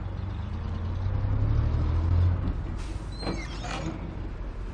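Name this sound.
bus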